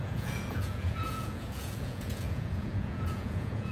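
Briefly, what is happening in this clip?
Double-stack intermodal freight train rolling past, its well cars giving a steady, heavy rumble and clatter of steel wheels on rail.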